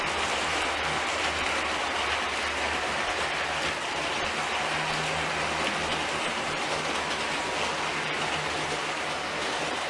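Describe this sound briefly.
HO scale model coal train's hopper cars rolling past on the track, with a steady rolling rattle of small metal wheels on the rails over a low hum.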